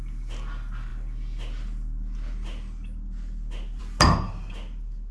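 Metal lathe tailstock with a drill chuck being slid along the lathe bed toward the work: faint scraping and rubbing of metal on the bed ways, with one loud metallic clunk about three-quarters of the way through, over a steady low hum.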